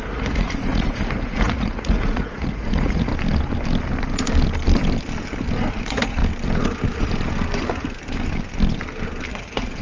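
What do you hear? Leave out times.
Mountain bike rolling along a dirt forest singletrack.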